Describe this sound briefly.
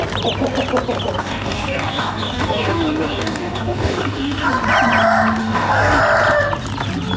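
A group of ducklings peeping continually with short, high chirps as they crowd and drink in a basin of water, with small splashes.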